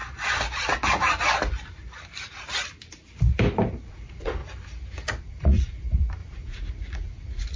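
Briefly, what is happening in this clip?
Soft rubbing and rustling of cardstock and patterned paper as it is handled, glued and smoothed down by hand.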